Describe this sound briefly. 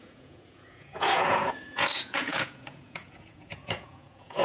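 Plastic toy kitchen pieces (pots, stoves, cups and play food) being picked up and set down on a table.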